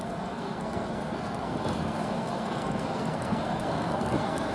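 2TE116 twin-section diesel locomotive's V16 diesel engines running as it approaches, a steady low drone that grows gradually louder.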